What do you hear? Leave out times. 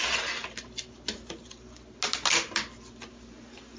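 Folded cloth being cut by hand on a cutting mat.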